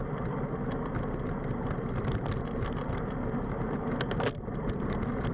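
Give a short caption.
Handlebar-mounted camera on a bicycle riding a paved road: a steady rumble of wind on the microphone and road vibration, with frequent small clicks and rattles.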